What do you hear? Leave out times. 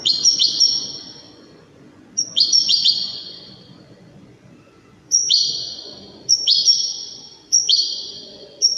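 European goldfinch singing.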